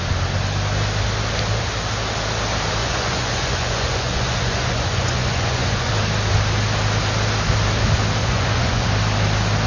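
Tractor engine running at a steady speed as the tractor drives with two round straw bales raised on its front loader, a constant low hum under a steady rushing hiss.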